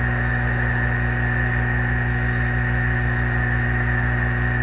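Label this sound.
cricket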